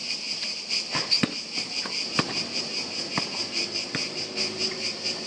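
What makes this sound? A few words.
cicada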